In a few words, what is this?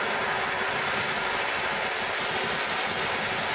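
blowtorch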